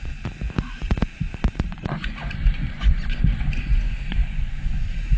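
Underwater sound picked up through an action-camera housing: a low rumble with irregular sharp clicks, many in the first two seconds and fewer after. The rumble grows louder after about two seconds.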